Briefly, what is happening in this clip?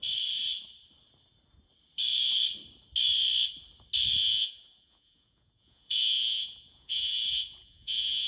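Notifier fire alarm system's System Sensor SpectrAlert Advance horns sounding the temporal-three evacuation pattern.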